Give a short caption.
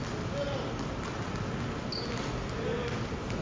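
Several basketballs bouncing on a hardwood court in overlapping, irregular dribbles, with short high sneaker squeaks scattered throughout. Voices call out under the bouncing.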